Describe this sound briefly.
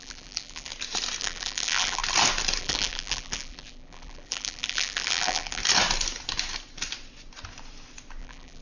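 Foil wrappers of 2020 Bowman Chrome trading-card packs crinkling and tearing as hands open them and pull the cards out.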